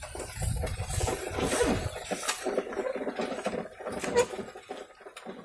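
Bullock cart rolling on a dirt track: the cart's wheels and frame rattle, knock and creak unevenly over a low rumble that fades toward the end.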